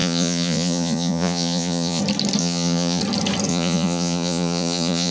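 Chicken breast cutlets frying in oil in a nonstick frying pan: a steady sizzle with small crackles, over a steady low hum.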